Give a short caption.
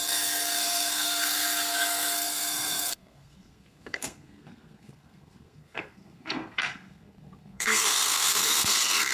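Woodworking power tools cutting pine.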